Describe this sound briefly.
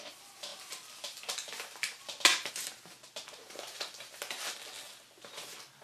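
Protective packaging wrapper crinkling and rustling in irregular bursts as a wrapped item is pulled out of a cardboard box, with cardboard scraping and light knocks.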